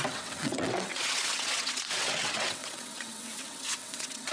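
Thin clear plastic wrapping crinkling and crackling as it is pulled off a roll of toilet paper, in a few noisy bursts, loudest between about one and three seconds in.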